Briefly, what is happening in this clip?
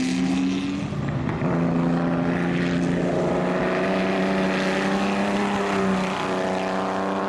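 Historic racing car engines at full throttle on track, several cars in turn, each climbing in pitch as it accelerates and dropping at each gear change.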